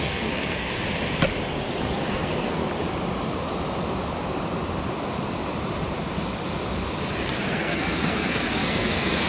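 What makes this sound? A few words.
waterfall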